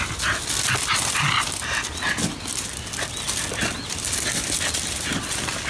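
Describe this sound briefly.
A beagle-mix dog scuffling on gravel while tangled in a thick rope.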